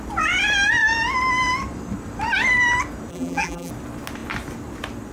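Domestic cat meowing insistently, four times: a short meow, a long drawn-out one, a shorter one, then a brief chirp-like one. She is crying to be given a dangled hair tie, her favourite toy.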